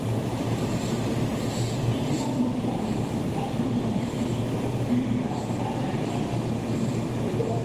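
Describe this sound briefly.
Kintetsu 22000 series electric train standing at an underground platform, its on-board equipment giving a steady hum and rush that echoes in the station. A few short high ticks are heard in the latter half.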